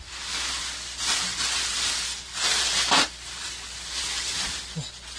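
Plastic packaging rustling and crinkling as it is handled, in several short spells, with one sharp crackle about three seconds in.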